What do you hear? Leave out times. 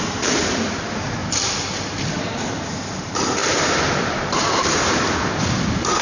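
Squash ball being struck by rackets and hitting the court walls during a doubles rally: a string of about seven sharp, irregularly spaced knocks, each ringing briefly in the enclosed court.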